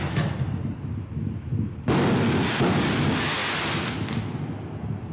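A 6-inch canister firework shell thumps out of its mortar tube at the start. About two seconds later a shell bursts with a loud bang that trails off in a long rumble.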